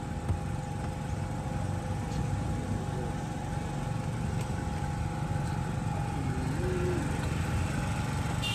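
Small open-frame portable generator engine running steadily with a constant hum. A brief high-pitched tone sounds near the end.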